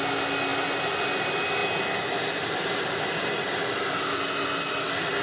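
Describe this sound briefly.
Tecnoelétrica Fórmula 6000 Turbo hair dryer running steadily, a high motor whine over the rush of air, with its fan no longer rubbing on the housing.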